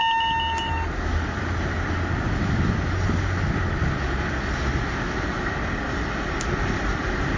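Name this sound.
freight train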